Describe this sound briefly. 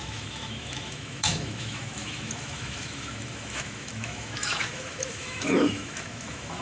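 Momos deep-frying in hot oil in an iron kadhai, a steady sizzle; they are being fried on a low flame until crisp.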